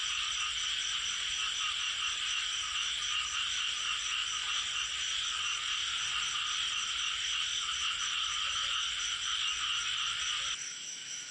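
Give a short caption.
Frogs croaking in a dense, continuous chorus over a steady high-pitched buzz.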